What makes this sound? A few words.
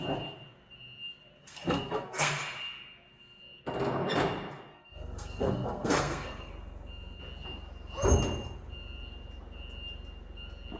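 tank wheels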